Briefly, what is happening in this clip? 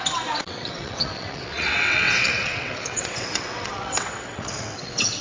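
Basketball game sound in a gym: players and onlookers calling out over a basketball being dribbled on the hardwood.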